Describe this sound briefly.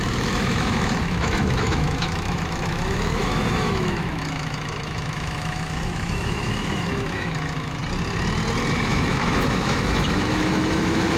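JCB 3DX backhoe loader's diesel engine running, its pitch rising and falling several times as the machine drives and pushes soil with its front loader bucket.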